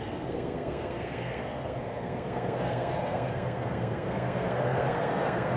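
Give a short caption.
Engines of a de Havilland Canada Dash 7, a four-engine turboprop airliner, running on an airport apron.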